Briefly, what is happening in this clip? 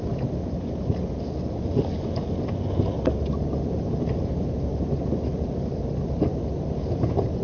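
Steady low rumble of a fishing boat at sea, with scattered small knocks and clicks throughout.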